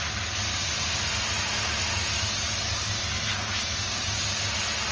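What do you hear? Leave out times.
Doff superheated steam-cleaning lance spraying, a loud steady hiss of high-temperature water and steam striking patio slabs, over a steady low engine hum from the machine.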